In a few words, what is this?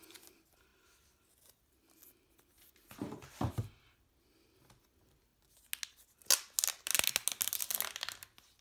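plastic wrap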